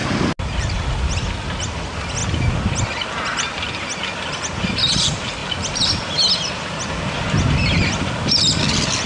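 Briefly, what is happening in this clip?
Small birds chirping repeatedly, many short high calls, over an irregular low rumble of wind on the microphone.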